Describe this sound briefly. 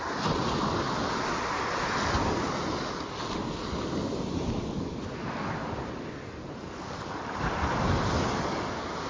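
Small waves breaking and washing up the sand close by.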